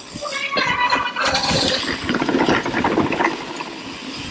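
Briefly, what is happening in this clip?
Mountain bike rolling down a leaf-covered dirt trail: tyres running over the leaf litter, with rattles and knocks from the bike over the bumps.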